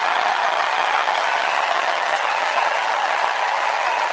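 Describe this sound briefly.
Large convention crowd applauding, starting abruptly and holding steady.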